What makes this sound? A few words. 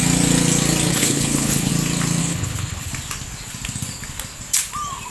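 engine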